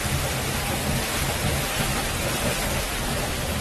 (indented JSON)
{
  "title": "koeln, beginning thunderstorm - koeln, descending thunderstorm, very hard rain",
  "description": "recorded june 22nd, 2008, around 10 p. m.\nproject: \"hasenbrot - a private sound diary\"",
  "latitude": "50.97",
  "longitude": "6.94",
  "altitude": "50",
  "timezone": "GMT+1"
}